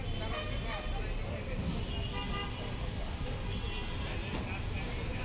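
Busy street ambience: a steady rumble of road traffic with voices around, and a vehicle horn tooting about one and a half seconds in.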